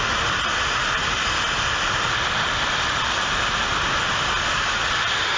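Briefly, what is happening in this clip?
Twin turbofan engines of an F/A-18F Super Hornet running at high power on the carrier catapult: a steady, loud jet roar and hiss.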